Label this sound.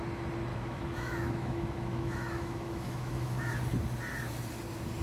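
bird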